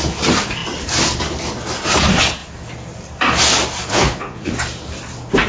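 Packing rustling and scraping as a crib side panel is lifted out of its foam and plastic wrapping: a few short rustles and scrapes, the loudest about halfway through.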